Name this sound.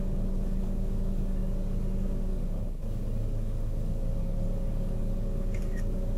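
motor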